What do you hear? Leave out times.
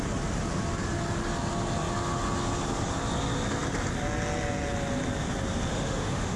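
Dodge Charger Scat Pack's 392 Hemi V8, fitted with headers and a tune, at wide-open throttle.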